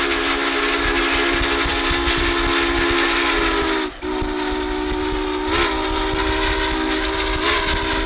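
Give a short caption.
Steam locomotive whistle of Union Pacific 844 sounding a chord of several tones in three long blasts.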